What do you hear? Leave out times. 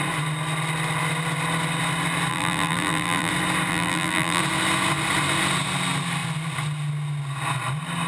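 Formula Basic single-seater's engine running hard at racing revs, heard up close from the car, with a steady hiss of wind and tyres.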